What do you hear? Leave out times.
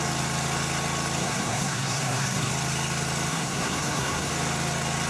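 Kohler engine on a zero-turn mower running at a steady speed just after starting.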